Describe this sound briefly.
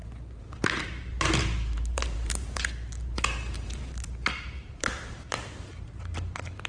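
Slime being squeezed out of small plastic tubs and pressed onto other slime in a glass bowl: a run of sharp clicks, pops and crackles from the plastic and the slime, in two busy stretches with a quieter spell between.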